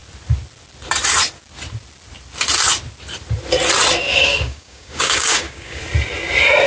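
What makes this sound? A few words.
egg peeling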